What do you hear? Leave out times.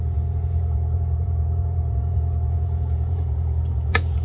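Steady low machine hum with a faint steady tone above it, unchanging throughout.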